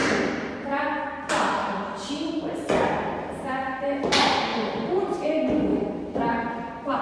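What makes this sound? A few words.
voice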